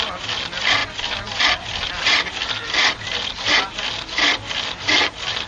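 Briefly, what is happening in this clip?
A chisel cutting a green cherry billet on a foot-powered pole lathe.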